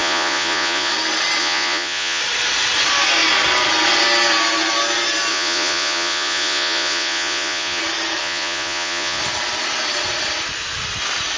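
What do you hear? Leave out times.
Handheld angle grinder with a cutting disc slicing through a painted sheet-metal plate, a continuous loud grinding whine.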